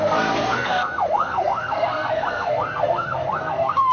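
Police motorcycle siren in a fast yelp, sweeping up and down about two to three times a second. Near the end it switches to a single steady tone that slowly falls in pitch.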